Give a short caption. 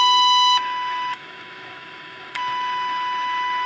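Steady beep-like test tone from a transistor radio's speaker, the modulation tone of a 455 kHz signal-generator signal fed into the set for IF alignment.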